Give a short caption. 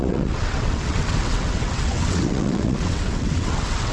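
Wind buffeting the microphone, with water rushing and splashing under a windsurf board under sail.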